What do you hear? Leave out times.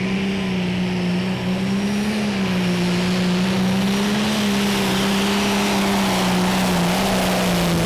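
International Harvester 1566 pulling tractor's turbocharged diesel idling at the hook.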